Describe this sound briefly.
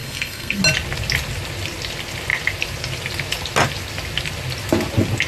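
Tofu frying in hot oil: a steady crackle and spatter of small pops. A few knocks sound over it.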